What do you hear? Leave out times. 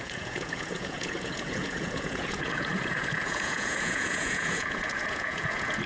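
Scuba diver breathing through a regulator underwater.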